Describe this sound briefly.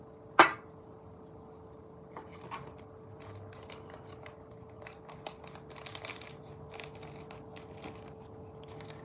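Hands handling rolling papers and their cardboard paper box: rustling, crinkling and tearing of paper, with a few sharp clicks.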